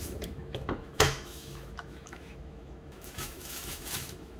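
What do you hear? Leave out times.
Plastic grocery packaging handled on a table: repeated crinkling of plastic wrap and a plastic bag, with knocks and clicks as packs are picked up and set down.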